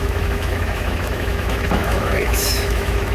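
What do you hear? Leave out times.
Tomato sauce simmering and reducing in a large stainless steel pan.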